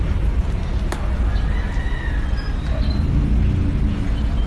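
Outdoor ambience with a steady low rumble on the phone's microphone and faint, short bird chirps, plus a single sharp click about a second in.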